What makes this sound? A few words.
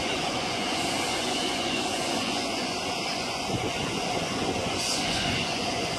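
freight train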